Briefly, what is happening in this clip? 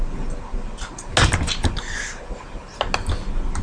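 Scattered computer keystrokes and mouse clicks, a few at a time.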